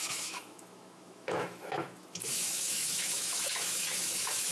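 Rubbing on a wet whetstone stops, two hard knocks follow about one and a half seconds in, and then a tap runs steadily into a sink.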